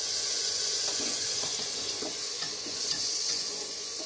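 Minced meat sizzling in an aluminium pressure cooker just after a little water has been added, with a steel ladle stirring and scraping against the pot in scattered light clicks.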